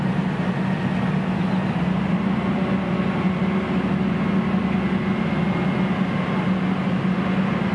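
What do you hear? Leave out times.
Steady low machine hum of heavy site equipment running.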